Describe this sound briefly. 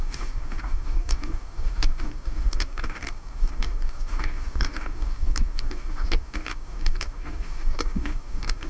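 Rubber bands being stretched over and snapped onto the pins of a plastic Rainbow Loom, with fingers tapping on the loom.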